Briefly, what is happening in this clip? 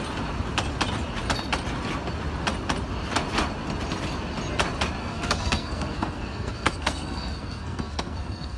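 Narrow-gauge wooden passenger carriages rolling past, their wheels clicking irregularly over rail joints over a steady rumble.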